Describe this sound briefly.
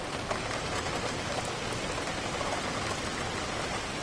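Recorded rain falling steadily: an even hiss with a fine patter of drops, laid in as a background rain-sounds track.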